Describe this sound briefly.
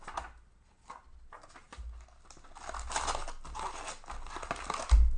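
Cardboard trading-card box being torn open and foil card packs handled and ripped open: irregular bursts of tearing and crinkling with short pauses between.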